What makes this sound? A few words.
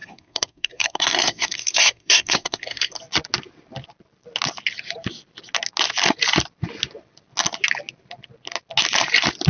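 card pack wrapper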